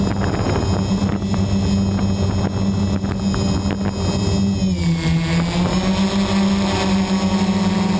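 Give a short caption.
Electric motors and propellers of a small radio-controlled aircraft, heard from the aircraft itself.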